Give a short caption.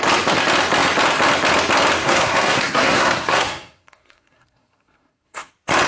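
Impact wrench hammering on a rusted camber-bolt nut on the rear suspension arm, undoing it.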